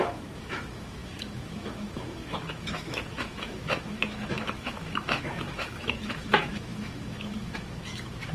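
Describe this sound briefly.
Close-up chewing of a rice bowl with kimchi and egg.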